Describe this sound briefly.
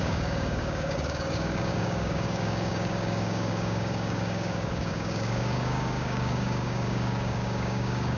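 A 22 hp Briggs & Stratton V-twin lawn tractor engine starts at once and runs steadily as a test run after repair.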